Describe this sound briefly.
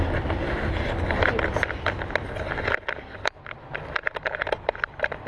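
Snow shovel blade pushed along the ground through snow, a continuous scrape.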